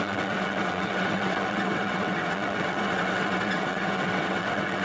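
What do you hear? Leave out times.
Metal lathe running steadily while a large twist drill bores into the centre of a turned steel bar: a continuous machine hum with several held tones.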